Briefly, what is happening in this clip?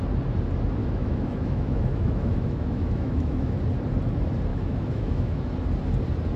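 Steady low road rumble inside a car's cabin at highway speed, tyres running on wet pavement.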